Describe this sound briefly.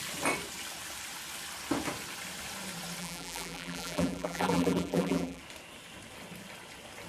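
Washing up at a sink: tap water running steadily.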